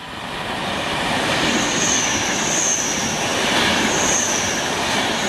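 A train running on the rails with a high, wavering wheel squeal that comes and goes over a steady rushing noise, fading in over the first second.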